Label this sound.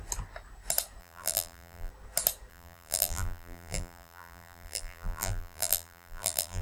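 computer mouse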